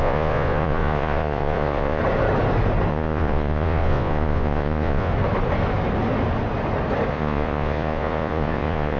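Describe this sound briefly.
Intermodal freight train's container and trailer cars rolling past close by at speed.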